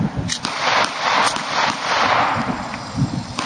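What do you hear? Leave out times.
Pistol shots fired in a string at steel and plate targets.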